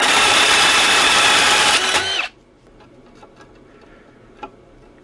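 Electric drill boring into steel angle iron with a blue multi-purpose drill bit, enlarging a hole to take rebar. The drill runs at full speed with a steady high whine and stops about one and a half seconds in. A brief second burst follows, then the motor winds down, followed by a few faint clicks.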